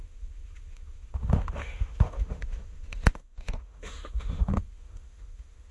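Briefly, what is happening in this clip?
Steady low rumble of a ship under way or at its machinery.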